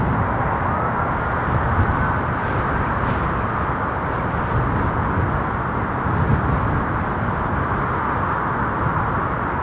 Contención Island Day 67 outer southwest - Walking to the sounds of Contención Island Day 67 Friday March 12th
The Drive Moor Place Woodlands Woodlands Avenue Westfield Grandstand Road
Back on rough grass
a lark sings beneath the wind
Distant figures
insect small
a lone runner strides
The smooth horizon north
prickles with buildings in the south
England, United Kingdom